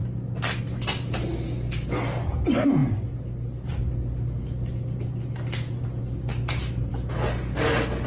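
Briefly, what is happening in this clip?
Scattered clicks, rustles and knocks of workout gear being handled as gloves are pulled on, over a steady low electrical hum.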